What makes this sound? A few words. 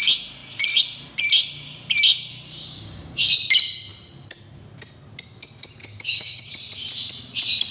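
lovebird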